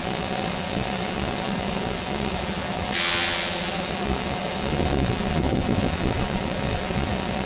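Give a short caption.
Rotary drum vacuum filter and its drive running, a steady mechanical drone with several constant low hums.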